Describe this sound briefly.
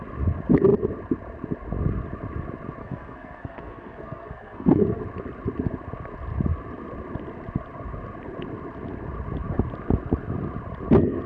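Muffled underwater noise picked up by a camera held underwater while snorkeling.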